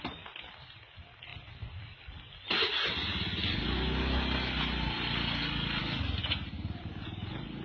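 Small motor scooter engine starting about two and a half seconds in and running as the scooter pulls away, under a loud steady hiss.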